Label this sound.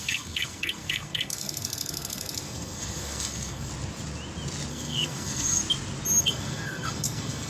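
bird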